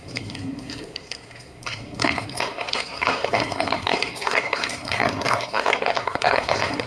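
Cream being churned by hand with a wooden-handled stirrer in a steel saucepan, as butter separates from the buttermilk. It makes rapid, irregular squelching and scraping strokes, with the utensil clicking against the pan; the churning is faint at first and grows busier about one and a half seconds in.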